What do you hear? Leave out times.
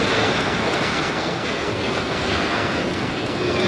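Boeing 777-300ER's twin GE90-115B turbofan engines at approach power on final approach to landing.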